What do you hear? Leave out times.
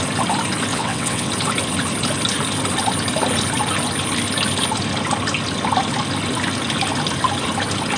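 Water in an aquarium trickling steadily, with faint scattered small pops and drips.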